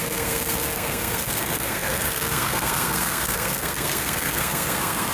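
A small F1 spark-fountain tube burning with a steady hiss and fine crackle, over a steady low rumble.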